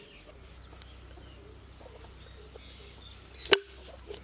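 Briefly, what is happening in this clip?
Chickens clucking in the background.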